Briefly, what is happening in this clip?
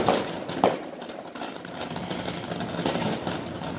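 Firework fountain spraying sparks.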